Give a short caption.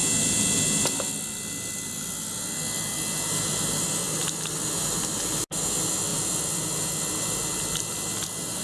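A desktop ultrasonic cleaner and a small circulation pump run together, pushing water through tubing into a bubbling bottle in the bath: a steady hiss with a low hum.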